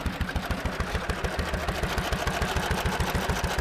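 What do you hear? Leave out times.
New Way engine off a Centaur tractor running with a fast, even firing beat.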